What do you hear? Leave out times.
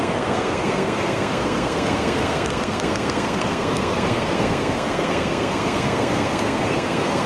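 River rapids rushing steadily over rocks, a continuous churn of whitewater.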